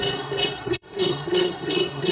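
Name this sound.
reverse alarm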